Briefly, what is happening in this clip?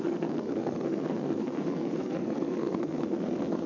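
Steady low drone inside the cabin of a Boeing 737-400 while it taxis, its CFM56-3 jet engines at idle taxi thrust, heard from a seat by the wing.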